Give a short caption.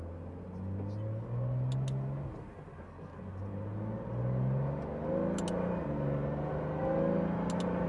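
BMW 135i's turbocharged inline-six, heard inside the cabin, accelerating through several upshifts of the dual-clutch gearbox: the engine pitch climbs, drops at each shift and climbs again.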